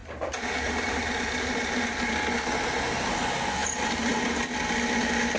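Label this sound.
drill press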